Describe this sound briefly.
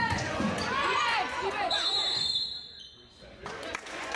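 Basketball game sounds in a gym: a ball bouncing on the hardwood floor, sneakers squeaking, and players and spectators calling out.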